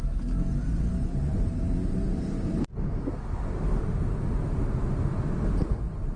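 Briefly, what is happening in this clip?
Steady road and engine rumble of a car driving through city streets, heard from inside the cabin, broken by a few sudden brief dropouts.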